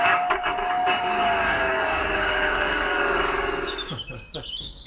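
Cordless angle grinder cutting into brickwork and mortar, a loud gritty rasp over a steady motor whine that sags slightly in pitch before the tool stops about four seconds in. Birds chirp after it stops.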